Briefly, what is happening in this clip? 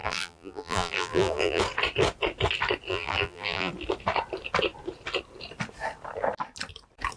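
A person chewing sushi close to the microphone.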